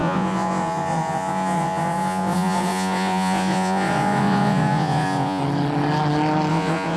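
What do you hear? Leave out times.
Several dirt-track racing cars' engines running hard, overlapping, each revving up and dropping in pitch again and again as the cars race around the circuit.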